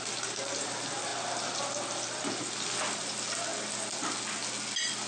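Flour-dusted sea robin fillets sizzling and crackling in hot oil in a pan, with a single sharp metallic clink about four and a half seconds in.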